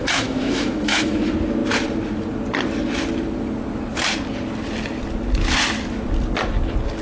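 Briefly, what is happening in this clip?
Sharp, single cracks and slaps of a silent drill platoon's rifle drill: hands slapping M1 Garand rifles and rifle butts and heels striking the ground.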